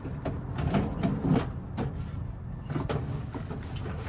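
Scattered clicks and knocks with rustling of plastic trash bags as a reach grabber tool pokes and picks through garbage in a metal dumpster. The loudest knock comes at the very end.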